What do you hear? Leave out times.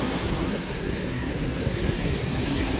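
Small ocean waves breaking and washing up a sand beach.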